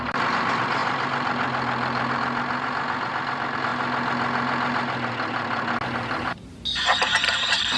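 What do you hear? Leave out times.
A mini tractor's motor running steadily with a low, even hum.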